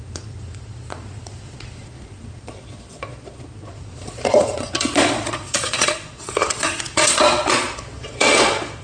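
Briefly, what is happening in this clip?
Thin plastic bag crinkling and rustling as it is handled and squeezed to push soft slime out, in two spells.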